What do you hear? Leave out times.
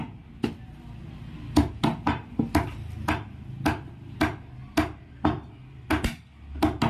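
Broad butcher's cleaver chopping mutton on a thick wooden chopping block.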